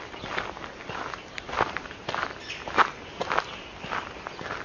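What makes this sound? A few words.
footsteps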